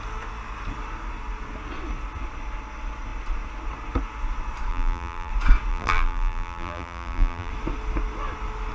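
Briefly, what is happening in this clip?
Metal clanks and knocks from three-point hitch parts being handled and taken off a compact tractor, over a steady mechanical hum.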